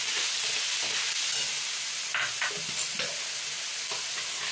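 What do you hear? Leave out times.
Wet masala paste of ginger, garlic, tomato and chilli sizzling as it fries in a metal kadai.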